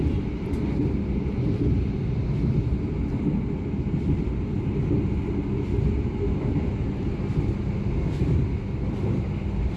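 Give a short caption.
Running noise of the KA Malabar passenger train heard inside an Ekonomi Premium coach while it travels.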